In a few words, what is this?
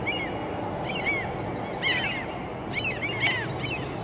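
bird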